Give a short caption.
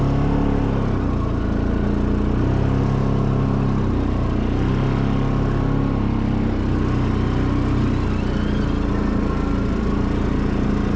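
Tractor engine running steadily under way.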